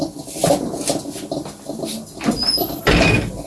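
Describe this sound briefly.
Metal cookware being handled: a series of short scraping and clanking strokes from a black iron wok and pots.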